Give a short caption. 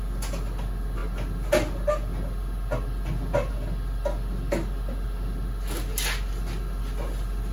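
Sheet-metal radiator support being worked into place on a car's front end: irregular metal knocks and clunks as the panel is shifted and pressed against the body, over a steady low hum.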